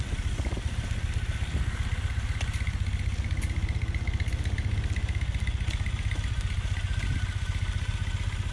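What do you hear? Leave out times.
Triumph Thruxton 900's air-cooled parallel-twin engine idling steadily.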